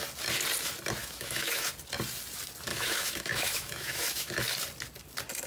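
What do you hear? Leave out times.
Hands pulling apart, pressing and kneading fluffy slime on a plate: a dense run of small crackles and pops.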